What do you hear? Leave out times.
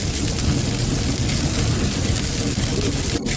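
Wood fire burning in a fireplace: a steady hiss and low rumble of flames with frequent small crackles and pops from the logs.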